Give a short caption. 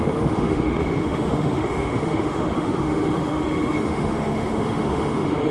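Volvo wheeled excavator's diesel engine running steadily while the rotating coupler turns and tilts the bucket hydraulically, with a thin steady high whine over the engine's drone.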